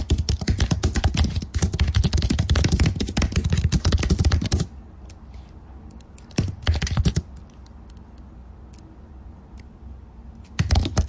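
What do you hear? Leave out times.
Computer keyboard typing in fast runs of keystrokes, broken by pauses.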